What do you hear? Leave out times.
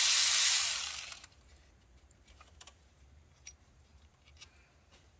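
A power tool undoing the water pump's bolts, running in three loud bursts.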